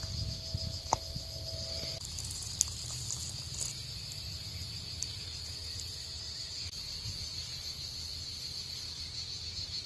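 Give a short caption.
Steady chorus of insects chirring, an even high buzz throughout, with a fainter, higher trill that stops and starts.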